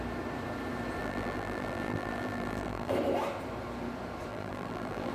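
Metal lathe running steadily, a hum with a thin steady whine, while a pipe is threaded on it. A brief louder noise comes about two and a half seconds in.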